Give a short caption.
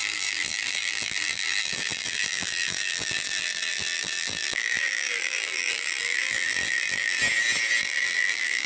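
Angle grinder with an abrasive disc grinding a steel axe head.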